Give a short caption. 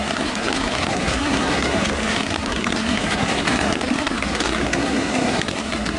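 Class 37 diesel locomotive's English Electric V12 engine running steadily at low power as it draws a test train slowly forward, a continuous drone with a hiss of rain over it.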